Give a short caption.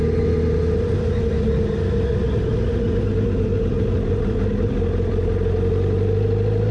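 Kawasaki ZX-7R's 750cc inline-four engine running at low to mid revs, heard from the bike itself, its pitch rising and falling several times as the throttle is opened and eased.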